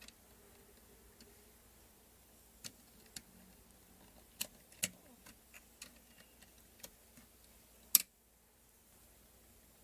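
LEGO Technic plastic parts clicking and tapping as they are handled and pressed together: scattered single clicks, the sharpest about eight seconds in.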